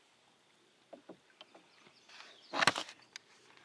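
A short, loud splash of water at a kayak about two and a half seconds in, after a few light knocks.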